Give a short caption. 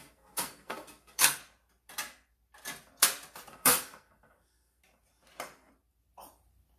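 Kitchen clatter.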